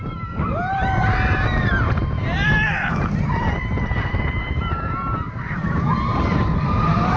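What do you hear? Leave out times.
Gerstlauer roller coaster train running fast along its track, with a heavy rumble and wind rushing over the onboard camera's microphone. Riders scream and whoop over it again and again.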